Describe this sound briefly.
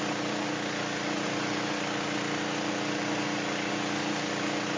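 Petrol engine of a Hot Boss 4000 PSI hot water pressure washer running.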